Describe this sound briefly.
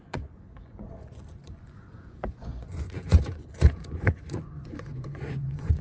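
Knife cutting through and scraping along a rack of raw beef ribs, with scattered irregular clicks and knocks of blade, meat and bone against the wooden board and tray.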